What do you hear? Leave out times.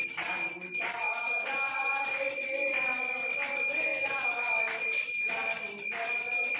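Hindu aarti hymn sung by voices, over a continuous high ringing of temple bells held steady under the singing.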